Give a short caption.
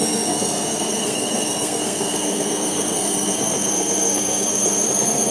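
Indesit IWC6165 washing machine spinning.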